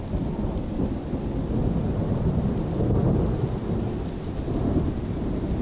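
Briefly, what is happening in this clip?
Thunderstorm: thunder rumbling over steady rain.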